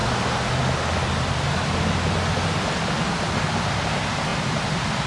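Steady breeze outdoors: a constant hiss with a low rumble of wind on the microphone.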